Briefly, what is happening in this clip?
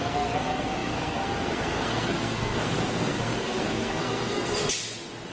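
Electric commuter train pulling along the platform, its traction motors giving a rising whine as it speeds up over the rumble of its wheels on the rails.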